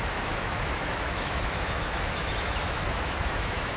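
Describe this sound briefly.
Steady, even rushing noise of outdoor ambience, with faint high chirps now and then.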